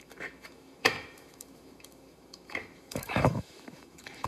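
Handling noise from a phone being swung about in the hand: scattered light clicks and rubs, with a short breathy whisper about three seconds in.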